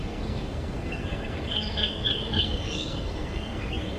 Bushland/Forest Dense Birds and Trees
Recording of ambient birds and some wind through the trees at Point Halloran. This sample has dense birds and very light wind.
Captured with a BP4025 microphone and ZOOM F6 floating-point recorder.
trees, forest, ambient, field-recording, birds, nature, bush, wind, ambience